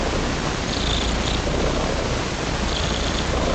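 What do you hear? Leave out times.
Domestic tabby cat purring steadily.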